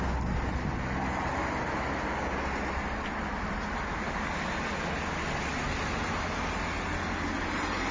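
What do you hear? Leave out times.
Outdoor street ambience with wind on the microphone.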